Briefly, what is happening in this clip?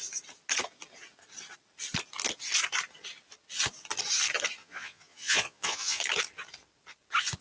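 Tarot cards being shuffled and handled: short papery rustles and flicks of card stock with a few sharp taps, coming in short spells with brief gaps between.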